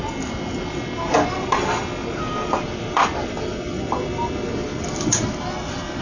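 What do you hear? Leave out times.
Garlic cloves being peeled by hand.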